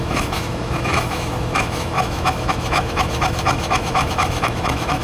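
Sharp hand chisel paring end grain on the cut end of a Type 99 Arisaka's wooden fore-end: a quiet run of short scraping strokes that quicken to about four a second. The strokes shave down high spots so the cut face sits flat.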